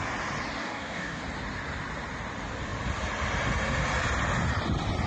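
A car driving past on the road, its tyre and engine noise fading a little before the end, with wind buffeting the microphone.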